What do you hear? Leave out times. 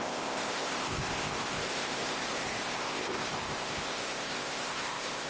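Steady, even hiss of background ambience, with a few faint clicks.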